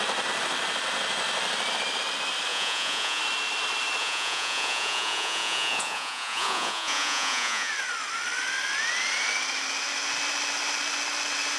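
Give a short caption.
Corded electric drill boring holes through steel angle iron on a garage door panel.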